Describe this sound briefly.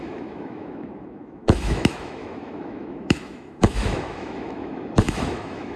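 Fireworks going off.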